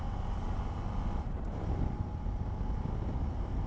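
Motorcycle riding at speed, its engine running under a steady low rumble of wind on the microphone.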